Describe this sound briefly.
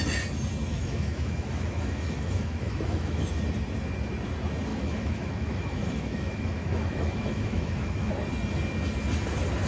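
Freight train of open-top hopper cars rolling past: a steady rumble of steel wheels on rail with a faint, thin wheel squeal throughout.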